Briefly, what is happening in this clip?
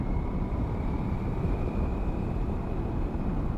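Ducati Multistrada V4S V4 engine running at a steady cruise under heavy wind rush on the microphone.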